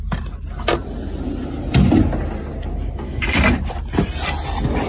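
Tool chest drawers sliding shut and open on their runners, with two louder knocks about two and three and a half seconds in and a smaller click soon after.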